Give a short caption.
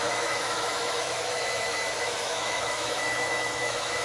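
Handheld hair dryer running steadily, an even rush of air with a constant whine.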